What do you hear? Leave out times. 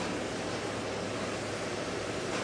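Steady din of a car-seat moulding line: machinery running with a constant hiss.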